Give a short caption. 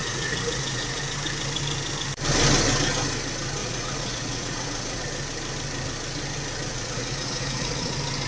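Carbureted Toyota 4K inline-four engine idling steadily, pulling 22 inHg of manifold vacuum.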